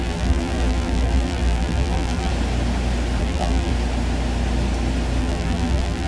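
Steady low hum and hiss of background room noise, with a faint tap just after the start as the paper fries carton is handled.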